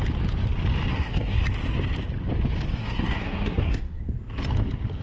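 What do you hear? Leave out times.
Rocky Mountain Slayer mountain bike descending a dirt trail: steady rushing of the tyres over the ground with dense clicking and rattling from the bike, and wind buffeting the camera microphone.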